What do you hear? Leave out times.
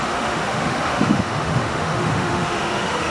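Mercedes SLK230's electro-hydraulic retractable hardtop opening: a steady mechanical hum that grows louder.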